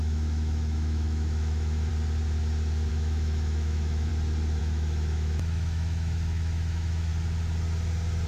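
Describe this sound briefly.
Cessna 172S single-engine plane in cruise flight: the steady, loud drone of its four-cylinder Lycoming engine and propeller.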